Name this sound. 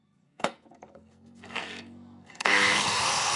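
miter saw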